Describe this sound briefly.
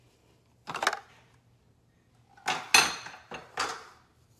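Plastic lid of a food processor being lifted off its bowl and handled.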